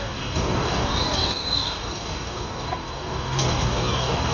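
Busy street traffic: a steady low rumble of heavy vehicles, with a thin high whine between about one and two seconds in.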